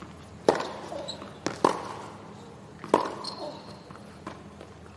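Tennis rally on a hard court: three sharp racket strikes on the ball, a little over a second apart, with fainter knocks between.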